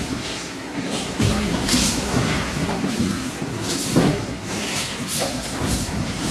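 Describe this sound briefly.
Bare feet shuffling and stepping on tatami mats, with uniforms rustling and irregular thuds of bodies landing and rolling on the mats.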